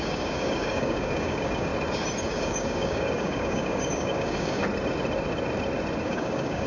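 English Electric Class 20 diesel locomotive engine running steadily at low speed, a continuous drone with a steady high whine on top.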